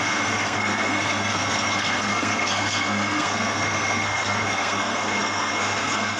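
Metal lathe running with its large four-jaw chuck spinning a steel bevel gear: a steady machine hum with a thin, constant high whine over it.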